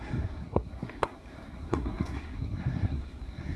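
Footsteps of a hiker walking on a dirt path, an irregular run of low thuds with a few sharp clicks.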